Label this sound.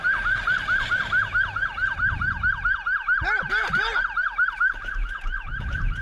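police siren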